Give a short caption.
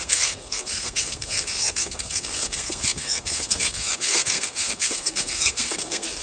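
Something rubbing and scraping right against the camera microphone: a continuous, irregular scratchy crackling.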